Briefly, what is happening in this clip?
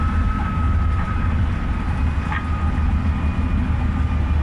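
GEC-Alsthom TFS tram running along its track, heard from the driver's cab: a steady low rumble with a thin electric whine that slowly falls in pitch.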